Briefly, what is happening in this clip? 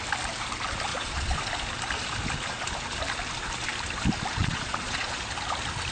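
Heavy thunderstorm rain falling steadily: a dense, even hiss full of small splashes and drips.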